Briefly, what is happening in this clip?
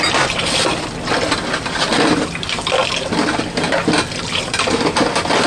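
Kitchen tap running into a stainless steel sink while crockery is rinsed under it by hand, with frequent knocks and splashes as the dishes are handled.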